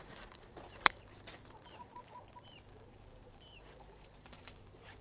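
Backyard hens clucking softly, with a few faint high chirps. A short clatter at the start and a sharp click about half a second in are the loudest sounds.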